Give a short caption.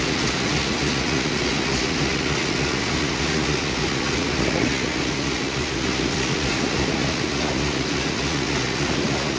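Sri Lanka Railways W2A diesel locomotive engine running with a steady low drone.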